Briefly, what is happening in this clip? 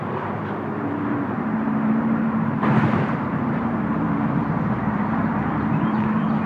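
Excavator's diesel engine running steadily while it demolishes a house.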